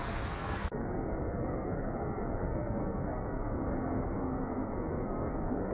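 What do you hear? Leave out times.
Steady rushing and sloshing of street floodwater as people wade through it, with faint indistinct voices.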